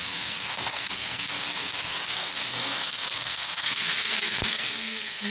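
Onion paste frying in hot oil in a pan: a steady sizzling hiss. Two sharp clicks come near the end.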